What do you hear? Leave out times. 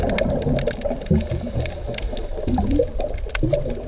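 Scuba diver's exhaled breath bubbling out of the regulator, heard underwater.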